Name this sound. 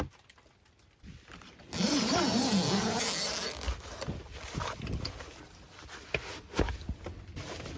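zipper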